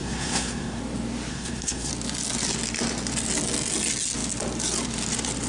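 Plastic wrap being pulled off its roll and stretched tight around a horse's hoof over a freshly glued quarter-crack patch: irregular crinkling and crackling of the film, with a few sharp clicks.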